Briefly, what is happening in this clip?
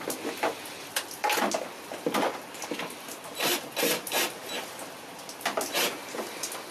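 Hand work on a car's engine accessory belts and their fittings: irregular scrapes, rubs and knocks, some coming in quick clusters, with no engine running.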